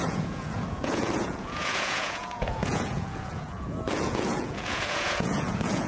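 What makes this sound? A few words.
fireworks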